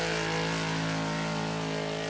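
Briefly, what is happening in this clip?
Modified Ford pickup's big-block gas engine running at high, sustained revs under full load while it drags a weight-transfer sled, its pitch holding fairly steady with a slight wander.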